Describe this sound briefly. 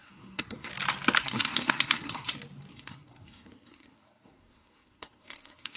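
Hands crushing reformed blue gym chalk donuts, the chalk crunching and crumbling into powder in bursts with short pauses between.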